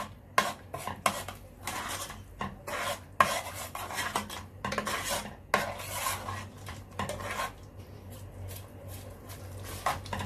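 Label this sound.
stirring spoon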